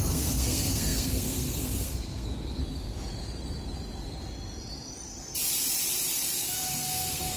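Traditional Milan Metro Line 2 train braking to a stop, its rumble fading while the wheels and brakes squeal in high, wavering tones. About two thirds of the way in a sudden loud hiss of released air starts and carries on as the train stands.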